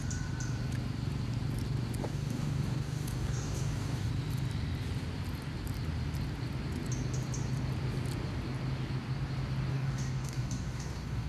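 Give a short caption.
Outdoor forest ambience: a steady low rumble with short, high-pitched chirps coming in small clusters several times.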